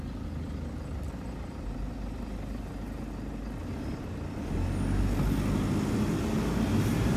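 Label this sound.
car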